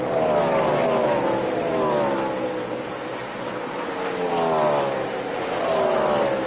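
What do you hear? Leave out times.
NASCAR Cup stock cars' V8 engines running at racing speed: a steady engine drone, with repeated falling-pitch sweeps as cars pass by.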